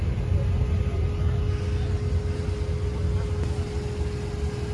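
An engine running steadily: a constant low rumble with a steady hum over it.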